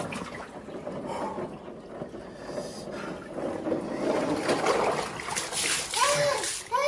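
Ice water sloshing and splashing in a plastic drum as a man lowers himself into an ice bath. Near the end come two drawn-out vocal cries from the cold.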